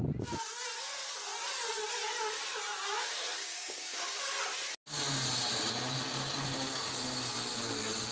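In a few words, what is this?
power drill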